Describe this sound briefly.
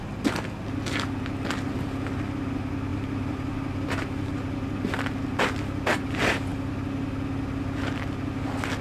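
Scattered light clinks and knocks of steel hand tools and parts being handled, over a steady low hum.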